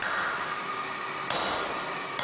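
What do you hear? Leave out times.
Blacksmith's hand hammer forging a glowing steel bar on an anvil.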